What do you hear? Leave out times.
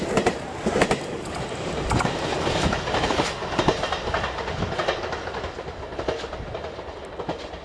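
JR Shikoku 2000-series diesel limited express train running through a station without stopping.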